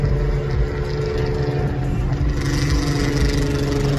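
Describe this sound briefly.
Nissan 370Z V6 engines under way.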